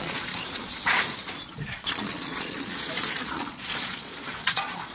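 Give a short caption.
Automatic flow-wrap packaging machine for hardware parts running, with frequent clinking and clicking of parts and mechanism over a steady machine noise and a thin, steady high tone.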